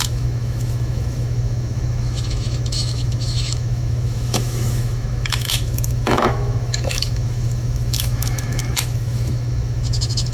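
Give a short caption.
Small handling sounds at a desk: scattered short taps and clicks and brief rustles of paper and banknotes.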